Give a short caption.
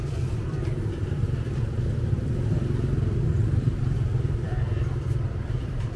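Street-market ambience: a steady low rumble of road traffic and motorbikes, with voices of people talking in the background.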